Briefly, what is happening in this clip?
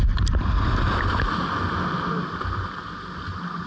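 Rough seawater splashing and sloshing right at the microphone while swimming in strong waves, with irregular knocks and rumbles.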